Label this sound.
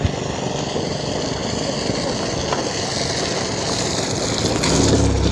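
bicycle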